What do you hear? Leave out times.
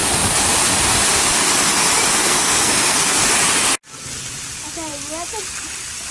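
Water park play tower spraying and pouring water.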